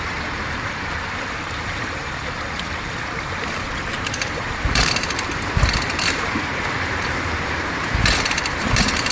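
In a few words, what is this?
motorcycle kickstart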